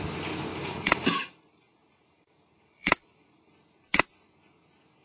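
Three sharp single clicks of a computer mouse button: one about a second in, then two more about a second apart near the middle. A faint hiss stops dead after the first click.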